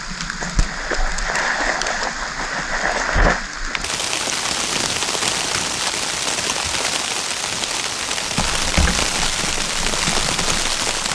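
Heavy wet snow falling through a conifer forest, a steady fine patter much like light rain. Before it, about three and a half seconds in, a few snowshoe steps in snow and one sharp knock.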